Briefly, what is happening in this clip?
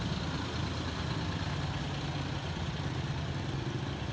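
A large bus engine idling close by, a steady low rumble, with people's voices mixed in around it.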